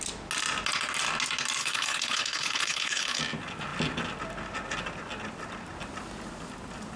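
Hard round oware seeds clicking and clattering into the pits of a wooden oware board as a player sows them: a rapid run of small clicks, then a few scattered clicks that die away.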